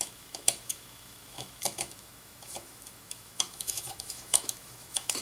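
Light clicks and taps at irregular spacing from a small tool and a circuit board being handled and worked on a granite slab.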